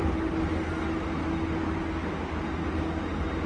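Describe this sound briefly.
JR East E231 series 1000-number electric train with Hitachi IGBT-VVVF control, heard inside a motor car running at speed.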